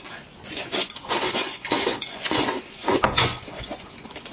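Eating utensils clicking and scraping against bowls and dishes during a meal, in irregular short clatters.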